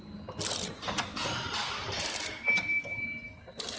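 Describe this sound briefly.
Small sachet packing machine (HTL-400C) running.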